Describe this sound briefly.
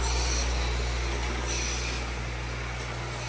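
Steady low electric buzz of vibratory bowl feeders and automated marker-assembly machines running.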